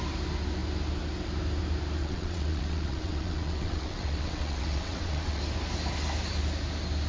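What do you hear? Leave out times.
A steady low mechanical hum with an even background noise, unchanging throughout.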